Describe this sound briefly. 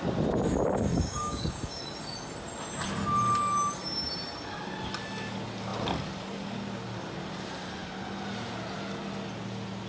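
Peterbilt 320 garbage truck with a McNeilus Autoreach side-loader running at low speed.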